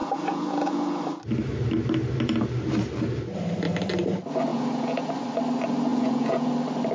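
Light scratching and small clicks of a steel needle tool scribing lines into a stone plaque, over a steady low hum; the sound drops out abruptly a few times.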